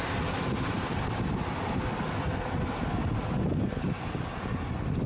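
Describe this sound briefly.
Wind buffeting the microphone of a bicycle-mounted action camera while riding, with steady low road rumble.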